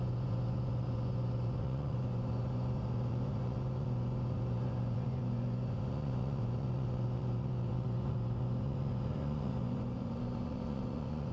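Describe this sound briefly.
Single-engine propeller aircraft's engine and propeller droning steadily in cruise, heard from inside the cockpit.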